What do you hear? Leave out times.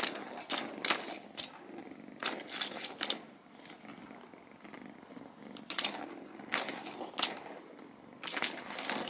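Plastic balls clicking and rattling around the track of a cat's tower ball toy as a kitten bats them, in several short runs of clicks.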